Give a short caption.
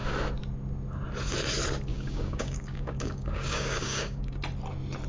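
A person eating thick instant jjajang noodles close to the microphone. There are three long slurps and chewing, with a couple of dull low bumps.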